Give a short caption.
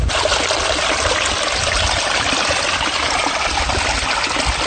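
Small, shallow mountain stream trickling steadily through plants and over a fallen log.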